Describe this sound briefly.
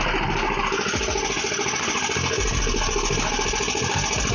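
Small stationary engine running steadily, driving a sugarcane juice press through a V-belt.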